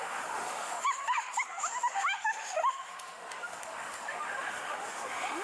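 Leashed hunting dogs yelping and barking in a quick run of short, high calls from about a half to two and a half seconds in, over people talking in the background.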